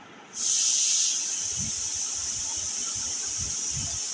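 A loud steady hiss that starts suddenly about half a second in, over soft low gulping thuds as water is drunk from a mug.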